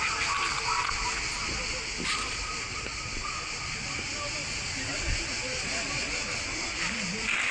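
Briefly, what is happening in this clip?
Near-quiet background.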